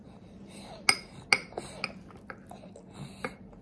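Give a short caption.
A metal toddler fork clinking and scraping against a bowl as a small child scoops up his food.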